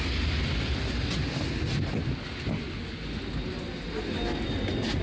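Low street rumble and the rustle of coats in a crowd shuffling through entrance doors, with a few knocks. After a sharp knock about two and a half seconds in, the rumble drops.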